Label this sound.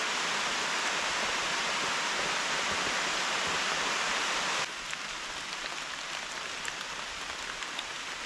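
rain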